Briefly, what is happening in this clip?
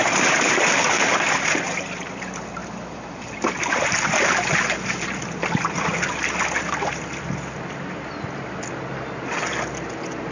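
A domestic goose bathing in a shallow metal tub of water, flapping and dipping so the water splashes and sloshes.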